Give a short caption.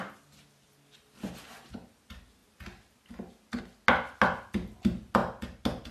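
Kitchen knife cutting lemon on a wooden chopping board: scattered single cuts and knocks of the blade on the board.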